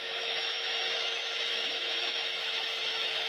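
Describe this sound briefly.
Electric angle grinder running steadily with a sanding disc, a steady high whine with a strong hiss over it. Bamboo sticks are pressed against the spinning disc and sanded down into round pegs.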